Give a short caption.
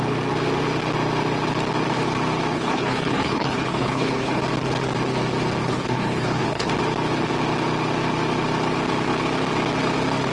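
Kawasaki KLR650's single-cylinder engine running steadily as the motorcycle rides along a gravel road, heard from the rider's helmet.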